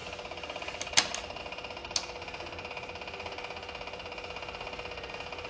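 Metal clinks of a combination wrench against the steel injection line nuts on a Kubota diesel injection pump. The loudest clink comes about half a second in, a lighter one follows just after, and another comes about a second later, all over a steady, rapidly pulsing mechanical hum.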